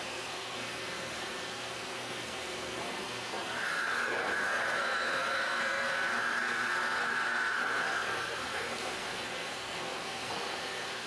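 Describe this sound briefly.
Milltronics HMC70 CNC horizontal boring mill running under power with a steady mechanical hiss and hum.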